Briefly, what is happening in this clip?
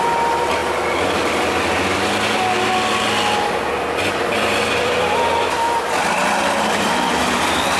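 Tatra 815 8x8 trial truck's diesel engine working hard under load as the truck crawls over steep dirt mounds, its note shifting as the driver works the throttle. A high whine rises and falls several times on top of it.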